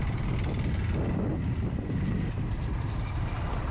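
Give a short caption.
Motorcycle engine running steadily while riding, with a heavy low rumble of wind on the microphone.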